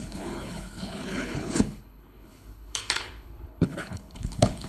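Cardboard boxes scraping and sliding against each other for about two seconds, then several sharp knocks and taps as the inner box is handled.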